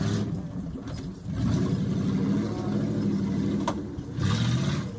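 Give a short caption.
Engine of a Jeep-bodied off-road trial vehicle revving in repeated bursts, about five surges, as it crawls over rocks and climbs away.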